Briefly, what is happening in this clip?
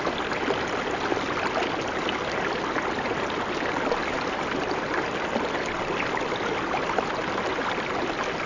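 Steady, even rush of running water, a rain-and-water ambience track with no change in level.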